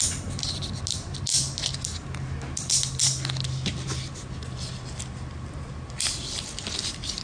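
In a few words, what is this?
plastic connectors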